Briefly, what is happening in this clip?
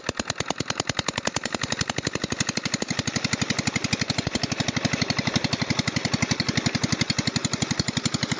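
Old 12-horsepower single-cylinder diesel engine turning over with a few slow, faint strokes.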